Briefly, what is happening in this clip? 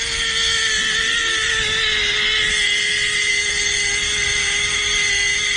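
Zip-line trolley pulleys running along a twisted steel cable: a steady whine with several tones over a rush of wind.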